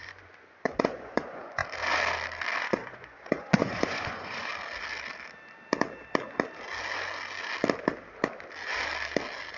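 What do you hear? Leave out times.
Aerial fireworks display.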